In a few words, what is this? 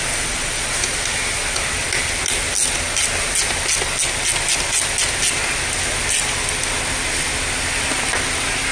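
hand tool clicks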